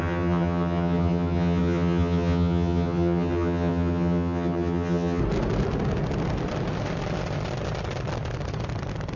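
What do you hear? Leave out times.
Rocket launch noise.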